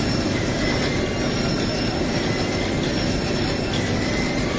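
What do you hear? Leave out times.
Belt-conveyor truck loaders running steadily under load.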